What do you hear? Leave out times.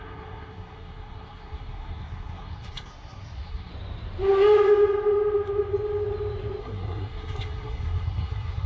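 Narrow-gauge steam locomotive approaching, its low rumble slowly growing louder.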